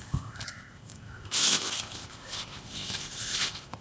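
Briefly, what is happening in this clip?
Dry leaves and vegetable peels rustling and crackling as they are dropped and handled in a plastic pot.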